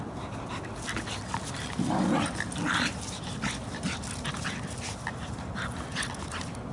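A playful, over-excited dog making a couple of short vocal sounds about one and a half and two and a half seconds in, amid faint scattered clicks.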